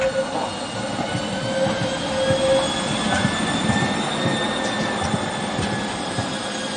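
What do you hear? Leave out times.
A tram passing close on a curve, its wheels squealing in several steady high tones that slowly waver in pitch over the rumble of wheels on rail.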